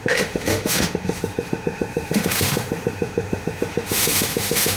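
Cumin seeds in hot oil in a non-stick wok giving a few short sizzling hisses, over a rapid, even low ticking of about nine a second that runs throughout.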